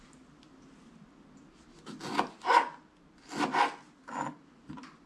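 Kitchen knife slicing cherry tomatoes on a plastic cutting board: about six short scraping cuts, mostly in pairs, starting about one and a half seconds in.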